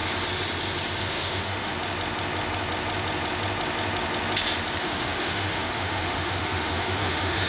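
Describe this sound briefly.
Belt grinder running, its abrasive belt grinding a Damascus steel knife blade. The grinding sound shifts in pitch and level a few times as the work changes.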